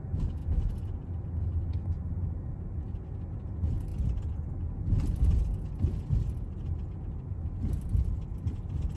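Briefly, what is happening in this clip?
Car driving slowly, heard from inside the cabin: a steady low rumble of road and engine noise, with occasional light clicks and knocks.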